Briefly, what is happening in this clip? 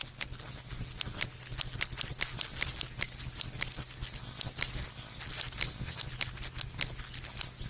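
Computer mouse buttons clicking at irregular intervals, single clicks and quick double clicks, over a faint steady low hum.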